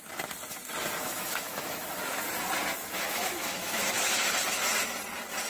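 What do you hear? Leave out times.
Diwali firework hissing as it burns and sprays sparks, with a few sharp crackles. It grows louder.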